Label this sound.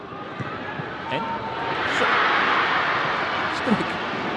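crowd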